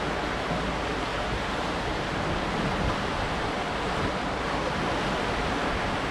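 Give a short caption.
Lake Superior waves washing steadily against a rocky shoreline, with wind. It is a continuous rush that swells gently, with no single wave standing out.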